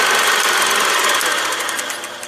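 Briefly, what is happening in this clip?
Steady mechanical running noise with a constant high whine and a faint low hum.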